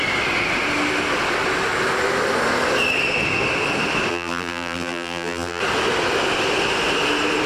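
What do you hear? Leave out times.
Electric go-kart running at speed, heard from onboard: a steady high motor whine over dense rumbling drive and track noise.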